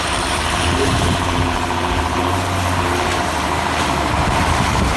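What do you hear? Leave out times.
John Deere 7530 tractor's six-cylinder diesel engine working under load as it drives a buckrake full of grass silage onto the clamp. It runs steadily and grows louder as the tractor comes closer.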